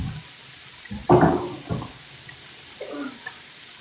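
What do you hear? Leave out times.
Bacon strips sizzling on an electric griddle, a steady hiss, with a few brief knocks and murmurs from handling around the counter.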